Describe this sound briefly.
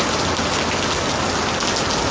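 Steady rain falling, with single drops hitting sharply on a surface.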